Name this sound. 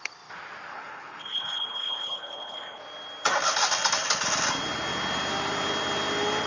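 skid steer engine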